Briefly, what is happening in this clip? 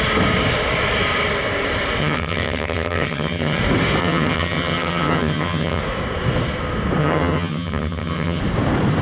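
Rolls-Royce Trent 1000 turbofans of a Boeing 787-8 Dreamliner running steadily as the jet rolls on the runway.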